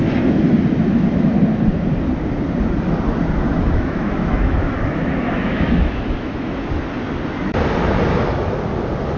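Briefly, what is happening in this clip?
Ocean surf: waves breaking and washing up a sandy beach, swelling and easing in repeated surges. Wind rumbles on the microphone throughout.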